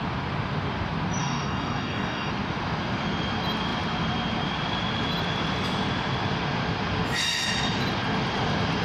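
KTM Komuter electric multiple-unit train running on the line: a steady rumble with a faint high whine. A short high-pitched squeal comes near the end.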